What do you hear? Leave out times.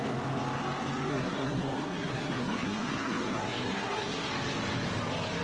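Dirt-track stock car V8 engines racing close together, the engine note rising and falling as the cars lap the oval, dropping as they back off into the turns.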